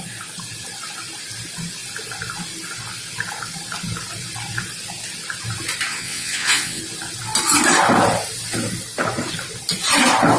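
Squares of sweet mathri dough deep-frying in hot oil in an aluminium kadhai, a steady sizzle and bubbling. There are a few louder bursts in the second half, the last as a metal slotted frying spoon goes into the pan.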